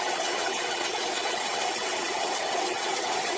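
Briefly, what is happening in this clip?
Horizontal band sawmill blade running through a large log: a steady, unchanging saw noise with a strong hiss and a couple of held tones.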